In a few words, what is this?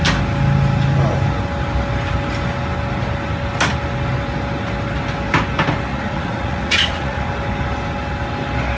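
hum and clicks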